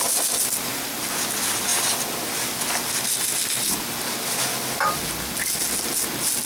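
Wet, soapy toothbrush scrubbing a brass hose fitting on a torch handpiece in a few short bouts of brushing, soaping the joint to check it for gas leaks.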